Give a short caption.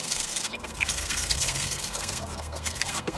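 Dry spice rub shaken from a paper bag onto raw pork loin steaks in a metal tray.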